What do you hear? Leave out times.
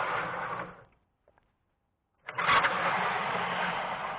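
Small electric motor of a homemade model maglev train running.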